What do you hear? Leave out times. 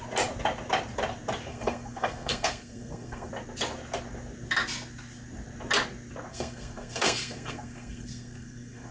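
Scattered plastic clicks and knocks from a 1984 Kenner Imperial Shuttle toy as its wings are lifted and worked by hand.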